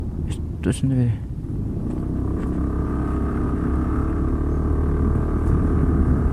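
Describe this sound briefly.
Motor scooter engines running steadily, faint.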